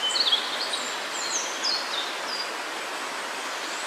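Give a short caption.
Small birds chirping and twittering in quick short notes over a steady outdoor hiss.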